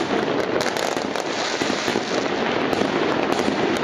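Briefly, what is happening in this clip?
Many fireworks going off at once over a wide area: a continuous din of overlapping bangs and crackles, with no single burst standing out.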